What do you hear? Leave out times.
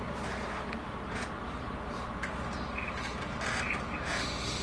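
A man sniffing and snorting hard through his nose again and again while working a beaded dog-tag chain up his nostril and out through his mouth.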